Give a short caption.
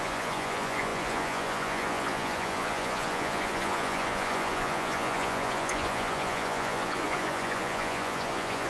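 Running water of a small stream making a steady rushing sound, with a few faint ticks.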